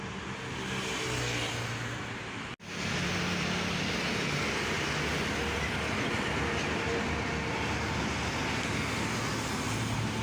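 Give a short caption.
Busy road traffic passing close by: container-hauling tractor-trailers and cars with engine drone and tyre noise.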